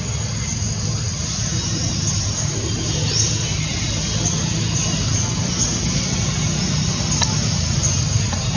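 Outdoor background ambience: a steady low rumble under a steady high-pitched drone, with a few faint short chirps and a couple of ticks scattered through.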